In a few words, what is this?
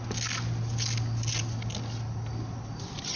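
velcro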